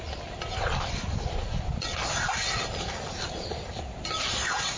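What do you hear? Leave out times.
Metal spatula stirring leaves into simmering liquid in a metal wok, scraping and clinking against the pan a few times.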